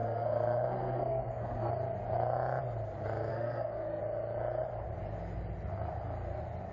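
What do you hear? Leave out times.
UAZ-469 off-road engine running under load and revving, its pitch rising and falling as the 4x4 works through deep mud.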